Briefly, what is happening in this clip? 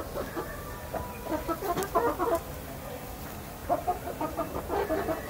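Chickens, a rooster and two hens, clucking while they feed, in runs of short quick clucks with brief pauses between.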